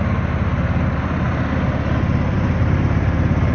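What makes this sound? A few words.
small engine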